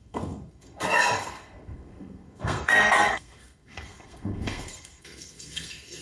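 Kitchenware being set down on a countertop: a string of knocks and clatters, the loudest a ringing metal clank about two and a half seconds in as a saucepan is put down.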